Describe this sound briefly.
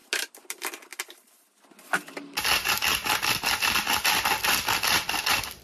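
Cosmetic bottles, jars and compacts being picked up and set down on a vanity table as it is tidied: a long run of small clicks, taps and clinks of plastic and glass.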